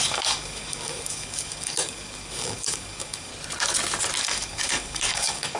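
Foam adhesive dimensionals being torn and peeled off their sheet and pressed onto card, giving irregular short crackles and ticks that come more often in the second half.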